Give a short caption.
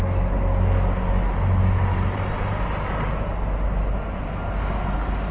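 Street traffic going by.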